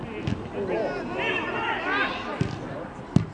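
Footballers shouting to one another on the pitch, with a few dull thuds of a football being kicked. The loudest thud comes just before the end.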